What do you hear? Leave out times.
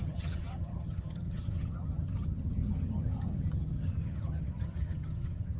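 Steady low rumble of outdoor ambience.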